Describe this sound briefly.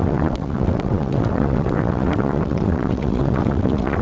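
Wind buffeting the microphone of a power wheelchair moving fast, a dense, steady rumble with frequent light irregular taps over it.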